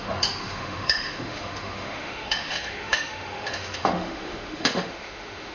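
Metal spoons clinking and scraping against ceramic bowls during a meal: a series of sharp, irregular clinks, each with a short ring.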